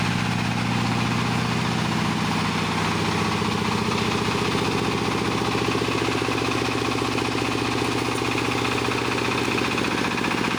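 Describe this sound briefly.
Jiangdong ZH1135 37 HP single-cylinder diesel engine running steadily, driving a 31 kVA three-phase generator set.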